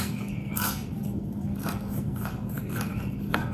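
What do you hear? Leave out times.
Close-miked chewing of a crisp fried taquito: a string of irregular short crunches and mouth clicks.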